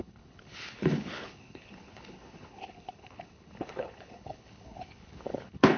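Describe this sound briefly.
A man drinking from a glass tumbler: a few short handling and swallowing sounds.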